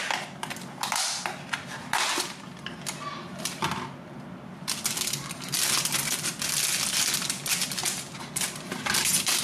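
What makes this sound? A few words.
plastic wrapper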